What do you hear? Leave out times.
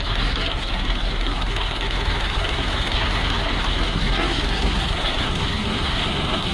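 John Deere 5050E tractor's three-cylinder diesel engine running steadily while its front dozer blade levels soil.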